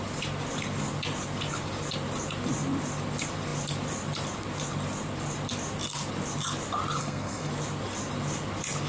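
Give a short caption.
A person biting and chewing food eaten by hand, including crisp bites of raw cucumber: irregular sharp crunches and smacks scattered throughout, over a steady low hum.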